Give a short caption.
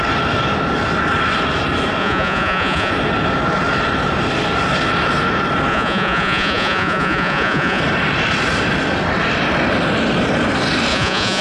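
Turbofan jet noise from a Bombardier Global Express 6000's Rolls-Royce BR710 engines climbing out after take-off: a steady rumble with whining tones that slowly fall in pitch.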